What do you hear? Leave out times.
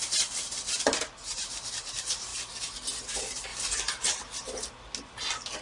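Quick, scratchy rubbing strokes as a laptop's black plastic back cover is wiped clean, with a few light knocks.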